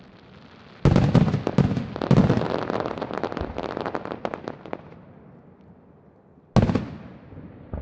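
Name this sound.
fireworks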